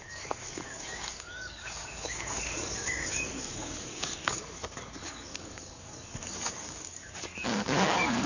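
Rustling and handling noise with a few bird chirps, then, near the end, a loud rasp as the zip on the tent's nylon outer door is pulled open.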